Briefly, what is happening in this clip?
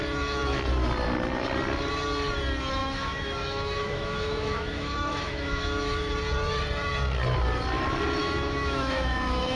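Radio-controlled model helicopter with a smoking nitro engine, flying aerobatics. Its engine and rotor whine rises and falls in pitch all the time as it manoeuvres.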